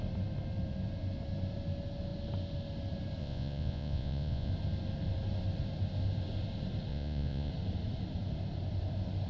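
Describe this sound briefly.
Steady rushing airflow around the canopy of an LS-4a glider in flight, heard inside the cockpit as a constant low rumble and hiss.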